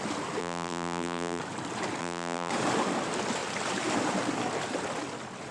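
Lake water washing and splashing against boulders at the shoreline, a steady rushing wash.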